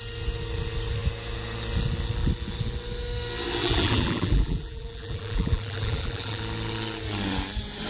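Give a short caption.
HK450 Pro electric radio-controlled helicopter in flight: a steady whine from the motor and rotors.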